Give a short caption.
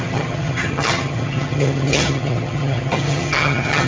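A plate being handled and set down on a bar counter: three light clinks, the last and loudest ringing briefly. A steady low hum runs underneath.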